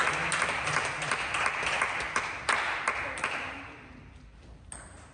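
Table tennis rally: the ball clicks off bats and table about three times a second, and the rally stops about three and a half seconds in. A single light tap of the ball follows a little later.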